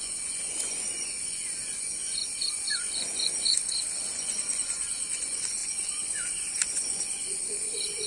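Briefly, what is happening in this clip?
Insects chirping: a steady high-pitched buzz.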